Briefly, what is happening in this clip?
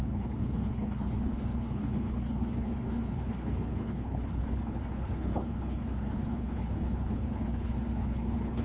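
Diesel engine of a Volvo WXLL rear-loader garbage truck idling.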